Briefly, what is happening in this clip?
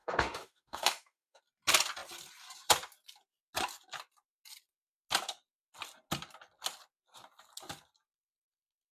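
Aluminium foil and a disposable foil pan crinkling and crackling as foil-wrapped ears of corn are handled and set into the pan.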